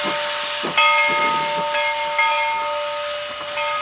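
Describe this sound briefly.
Two-foot gauge steam locomotive B&SR #7 getting under way.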